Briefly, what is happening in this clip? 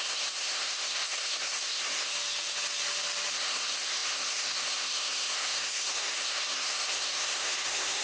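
Angle grinder running at a steady speed, its disc grinding into a steel hinge barrel to cut out the gaps between the knuckles.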